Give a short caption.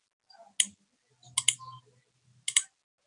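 Computer mouse button clicking.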